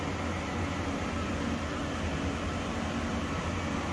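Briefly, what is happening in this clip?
Steady whirring hum of a running fan, with a low drone underneath.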